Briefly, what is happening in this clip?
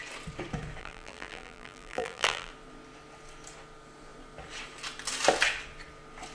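Chef's knife cutting a spring onion on a wooden cutting board.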